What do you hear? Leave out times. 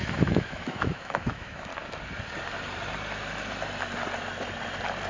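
Jeep Cherokee Trailhawk driving on a rocky dirt trail.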